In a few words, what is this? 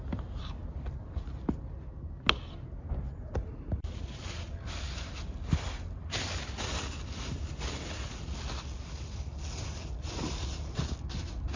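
plastic film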